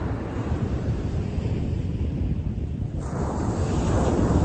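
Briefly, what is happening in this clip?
Ocean surf breaking and washing up the beach, swelling and easing, with wind buffeting the microphone.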